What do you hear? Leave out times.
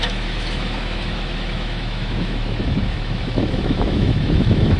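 A vehicle driving slowly over rough bush ground: a steady rumble of engine, tyres and wind on the microphone, with jolts and rattles from the uneven track.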